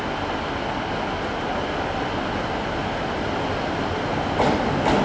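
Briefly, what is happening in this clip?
Diesel-hauled freight train of covered hopper wagons running through a station.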